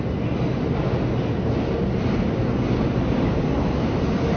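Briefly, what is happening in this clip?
R32 subway train pulling into an underground station, its steel wheels rumbling and clattering along the rails in a steady loud din as it runs along the platform.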